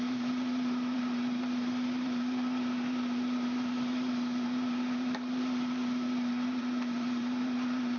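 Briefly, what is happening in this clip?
Vintage Hoover 417G cylinder vacuum cleaner switched on.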